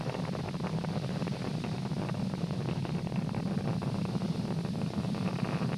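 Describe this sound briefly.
Falcon 9 first stage's nine Merlin engines during ascent: a steady low rumble with faint crackling, building slightly.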